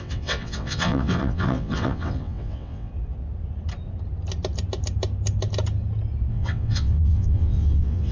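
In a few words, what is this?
starter solenoid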